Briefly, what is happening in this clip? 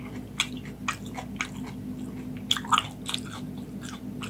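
Close-up eating of noodle soup: chewing and smacking with many short wet clicks, broken several times by longer, louder slurps as noodles and broth are drawn in from chopsticks and spoon.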